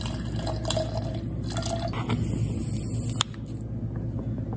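Whiskey poured from a glass bottle into a pint glass over a stone ice cube, pouring and gurgling, then a sharp knock about three and a half seconds in and a lighter click near the end.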